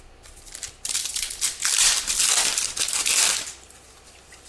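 Trading cards being handled and flipped through by hand: a few rustling, sliding swipes of card against card between about one and three and a half seconds in.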